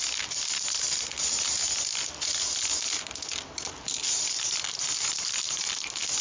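Aerosol spray paint can hissing in a series of bursts about a second long, with brief breaks between them, as paint is sprayed into a steel helmet.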